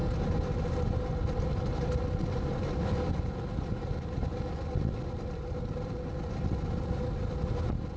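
Car driving along a road, heard from inside the cabin: a steady low road rumble with an even engine hum.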